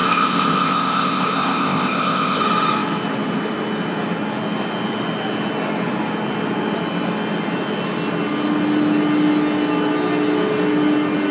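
BB 27300 electric locomotive standing at the platform with its electrical equipment running. There is a high steady whine that stops about three seconds in, a steady low hum throughout, and a further tone from about eight seconds in, over the echoing noise of a large station hall.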